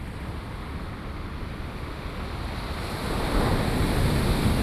太麻里海岸, Taimali Township - Waves
Waves, at the beach